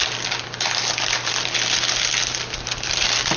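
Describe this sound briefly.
Clear plastic wrapping crinkling and crackling irregularly as hands work it open and pull it off a package.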